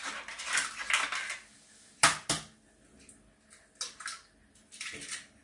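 Eggs being cracked open into a Thermomix food processor's bowl: sharp taps of shell, the two loudest a fraction of a second apart about two seconds in, with the crackle of shells being pulled apart.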